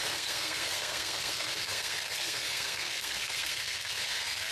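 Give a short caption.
Coated chicken wings deep-frying in hot oil in a wok: a steady, even sizzle.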